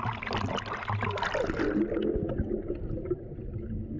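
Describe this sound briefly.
River water splashing and gurgling.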